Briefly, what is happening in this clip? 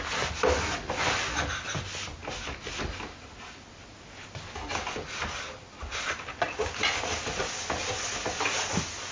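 A cloth rubbing and wiping along the wooden frame of a kotatsu table, in irregular strokes, with a few sharp knocks against the wood.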